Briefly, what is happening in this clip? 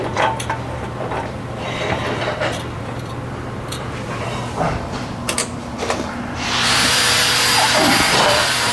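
Metal clicks, clinks and rubbing of bolts, spacers and a steel skid plate being handled and hand-threaded into their mounts, over a steady low hum.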